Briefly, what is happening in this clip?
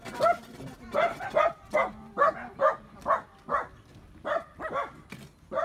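A dog barking over and over in quick runs of short barks.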